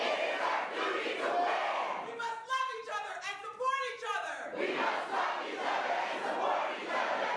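Call-and-response protest chant: a large crowd shouts a line back in unison, a single woman's voice shouts the next line, and the crowd answers again, loudly.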